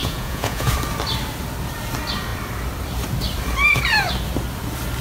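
A kitten gives a short, quiet mew that falls in pitch about three and a half seconds in, calling for something out of its reach. Faint short high chirps repeat every second or so.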